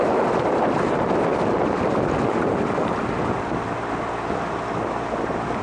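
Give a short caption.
Small tour boat's outboard motor running steadily under way, with wind buffeting the microphone.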